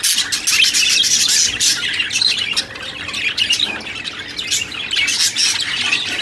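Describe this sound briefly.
Budgerigars chattering without a break, a busy mix of quick high chirps, clicks and harsh squawks, busier in a few stretches.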